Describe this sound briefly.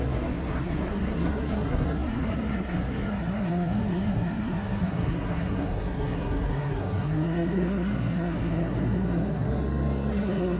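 Yamaha Bravo snowmobile's two-stroke engine running under way.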